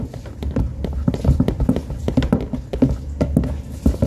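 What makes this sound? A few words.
rooster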